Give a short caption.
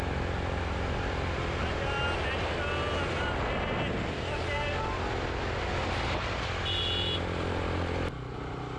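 A vehicle engine running steadily under load with road noise as it drives a rough gravel road.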